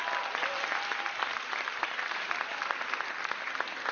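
Audience applauding: dense, steady clapping from a crowd that eases off slightly toward the end.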